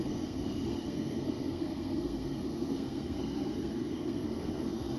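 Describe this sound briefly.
Steady jet-aircraft whine and rumble from a parked Boeing 737-500.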